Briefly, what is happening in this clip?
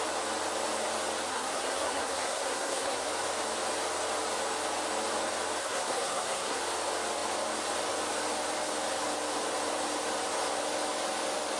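Zenith CH 650 light aircraft's UL Power engine and propeller running steadily at takeoff power through the takeoff roll, liftoff and climb-out, a loud even drone that does not change.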